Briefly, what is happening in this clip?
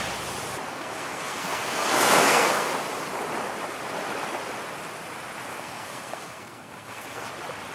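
Ocean waves washing in.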